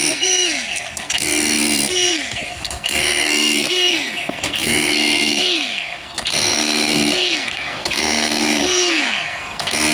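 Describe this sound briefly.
Hand-held armoured-cable cutter working through the steel wire armour of a 6mm SWA cable, slightly neater than a hacksaw.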